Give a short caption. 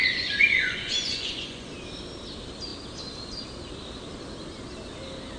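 A songbird singing in several long trilling phrases with pauses between them, over faint outdoor background noise.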